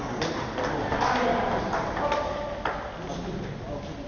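Table tennis balls clicking off bats and tables at irregular intervals as rallies go on at several tables, over people talking.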